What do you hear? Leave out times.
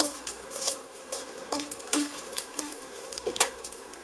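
A slotted metal spatula scraping and clinking against a stainless steel pan as dried anchovies are stirred in hot oil, over a steady sizzle of frying. The anchovies have been fried to a crisp stage. The stirring comes in two spells.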